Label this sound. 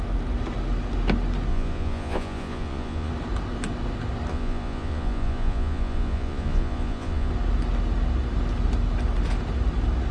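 hand tools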